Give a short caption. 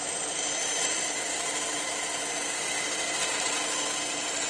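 Bandsaw running steadily while a softwood board is fed through the blade, cutting a bevelled edge.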